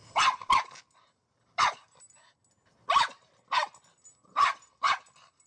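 Young dog barking repeatedly: eight short barks, several in quick pairs. The owner takes the barking for the dog wanting to go back inside.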